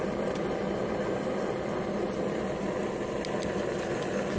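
Propane-fired Warpfive Stirling engine generator, with its small water pump and DC generator, running steadily at a settled speed, a quiet even mechanical running sound with a faint low hum. A few faint clicks come about three and a half seconds in.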